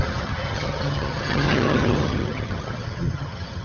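Automatic sliding glass doors opening as someone walks through with a handheld camera: a low rumble that swells about two seconds in. There are two dull thumps, a small one at the start and a louder one about three seconds in.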